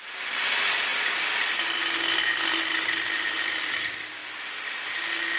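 Angle grinder running on steel pipe: a steady high whine with grinding hiss, easing for a moment just past the middle. It is grinding down the bottom of the root weld on a 3-inch pipe so the next pass can tie in.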